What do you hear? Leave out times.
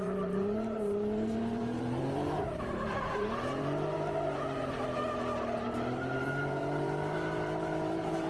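The 1978 Puma GTE drift car's engine revs hard, rising and dropping again and again as the car slides through the corners, with tyres squealing and skidding on the asphalt.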